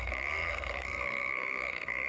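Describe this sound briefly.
C-class racing hydroplane's engine running continuously, its pitch repeatedly rising and falling as the throttle is worked.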